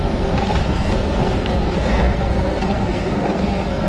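Steady wind and road rumble on a cyclist's camera microphone while riding a bicycle, a dull continuous noise with no distinct events.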